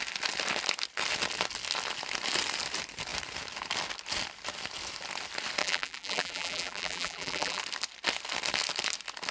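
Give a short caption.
Thin plastic packaging squeezed and crinkled by hands, a dense, continuous crackle with brief pauses.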